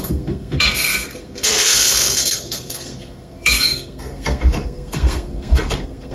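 Coffee beans rattling as they are poured from a glass jar into a metal canister, in two short pours, then a sharp metal clink with a brief ring about three and a half seconds in, followed by light clicks and taps of the canister and coffee mill being handled.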